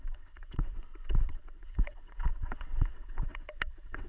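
Irregular knocks and crunches, several a second and unevenly spaced, from footsteps and handling on a rocky riverbank, over a steady low rumble.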